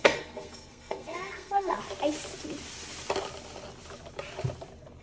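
Ice knocking and clinking in a plastic cup as iced tea is stirred with a straw, with a sharp knock just after the start and another about three seconds in.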